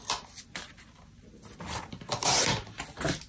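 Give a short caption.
Paper crafting at a desk: patterned paper and cardstock rustling and tapping, a pencil marking it, and a sliding paper trimmer cutting a strip.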